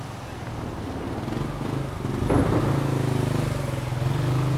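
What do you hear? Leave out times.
A motor vehicle's engine running as it passes on the road.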